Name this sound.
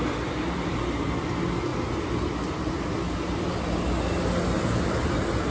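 passenger train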